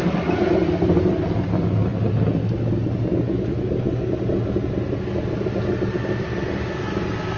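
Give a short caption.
Off-road SUV engines running at low revs while crawling down a steep dirt track in first gear, held back by engine braking.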